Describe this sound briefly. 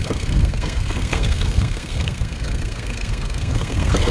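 Giant Trance full-suspension mountain bike riding down a grassy, stony ridge trail: a steady low rumble of wind and tyres, with scattered clicks and rattles from the bike.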